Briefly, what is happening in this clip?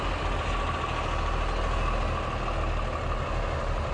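Heavy construction machine's diesel engine running steadily under work.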